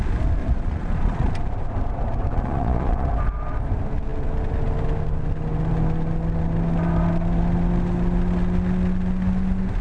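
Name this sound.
car engine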